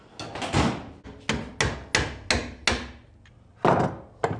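Hammer striking a wooden drawer side to knock old staples back out: a run of sharp blows, five in quick succession about three a second, then another after a short pause.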